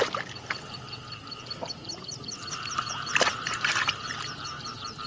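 Hands sloshing and scrabbling in shallow muddy water, with scattered small splashes and clicks. From about one and a half seconds in, an animal calls in a rapid run of short high chirps, about eight a second.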